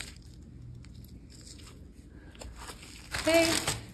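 Mostly quiet, with a few faint snips and soft rustles of small dissecting scissors cutting the connective tissue that holds a preserved fetal pig's skin to the leg muscle.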